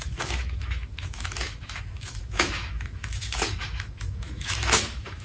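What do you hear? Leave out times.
Pages of a Bible turned by hand one after another: a string of short papery rustles and swishes.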